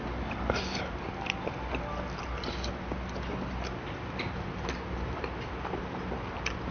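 Close-miked eating sounds of marinated grilled lamb: scattered wet clicks and smacks from chewing and from fingers pulling the sticky meat apart.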